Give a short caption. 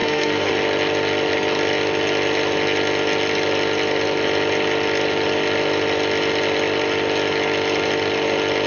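Aquarium air pump running: a steady electric hum made of several even tones, over a constant hiss.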